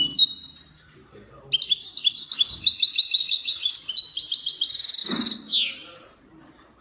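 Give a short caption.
A small caged songbird singing.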